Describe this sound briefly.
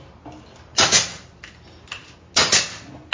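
Kamsin 15-gauge pneumatic C-ring gun firing, closing steel C-rings onto chicken wire.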